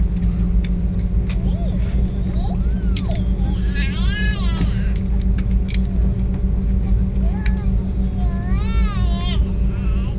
Hongqiao Airport, Shanghai - Inside the plane
Inside the plane, Aircraft interior voice broadcast message, Binaural recording, Zoom H6+ Soundman OKM II